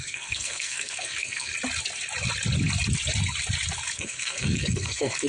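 Shallow muddy water trickling and sloshing as hands work in it, with soft swells of splashing about two and a half and four and a half seconds in.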